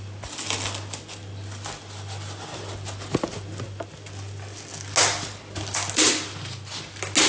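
Plastic cling film crinkling and rustling as it is smoothed by hand over a ball of dough, faint at first, then three louder swishes in the second half.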